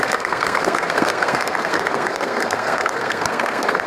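Audience applauding: many hands clapping together in a steady, even patter.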